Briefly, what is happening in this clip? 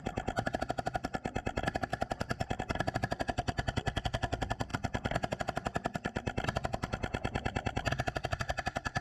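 BR45 hydraulic jackhammer hammering underwater in a rapid, steady stream of blows as it chips concrete.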